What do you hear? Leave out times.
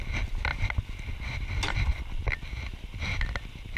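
Irregular clicks, knocks and rustling handling noise over a low rumble.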